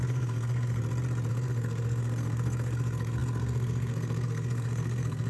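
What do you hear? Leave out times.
Yamaha R1's crossplane inline-four engine idling steadily with no exhaust fitted, so it runs bloody loud through the open headers.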